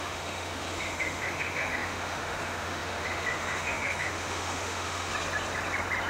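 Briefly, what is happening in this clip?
Steady hiss and low hum of the C57 steam locomotive standing in the station.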